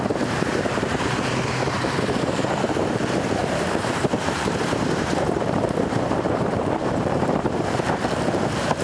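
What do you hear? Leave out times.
Steady, loud wind rush buffeting the microphone of a handlebar-mounted camera on a moving bicycle.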